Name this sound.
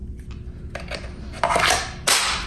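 power tool battery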